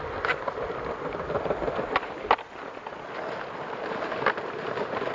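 Skateboard wheels rolling over concrete paving slabs, a steady gritty rumble broken by about five sharp clacks from the board.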